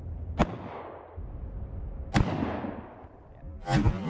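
Two shots from a compact semi-automatic pistol, a little under two seconds apart, each with a fading echo. About three and a half seconds in comes a louder, longer blast from a pump-action shotgun.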